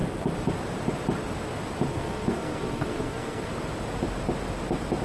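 A stylus tapping and ticking on a tablet screen while handwriting: about a dozen light, irregular clicks as the pen strokes out a word.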